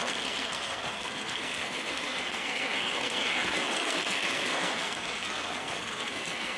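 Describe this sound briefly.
Small motorized Daiso toy train (a 201-series Chuo Line model) running on plastic track, its little motor whirring as its wheels clatter over the rail joints.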